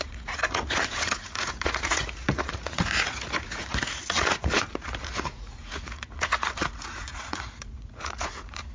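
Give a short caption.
Cardboard and plastic packaging of a set of metal shower curtain hooks being torn and crinkled open by hand, with irregular rips and crackles throughout.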